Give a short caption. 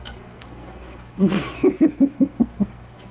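Light clicks and knocks of a ping-pong ball and paws on a wire pet cage's metal tray and bars.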